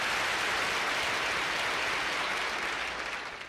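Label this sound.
applause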